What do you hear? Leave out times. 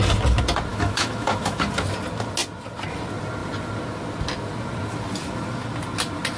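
Light clicks and knocks of things being handled on the bench.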